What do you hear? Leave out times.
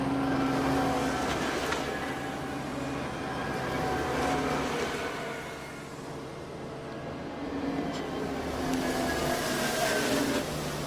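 Diesel engines of Piranha 5 eight-wheeled armoured personnel carriers running as they drive past one after another, with tyre noise on the road.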